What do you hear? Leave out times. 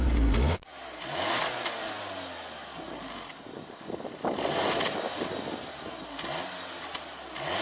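Audi S3's 2.0-litre TFSI turbo four-cylinder, heard at its quad exhaust tips, being revved hard from idle several times, each rev rising and falling back.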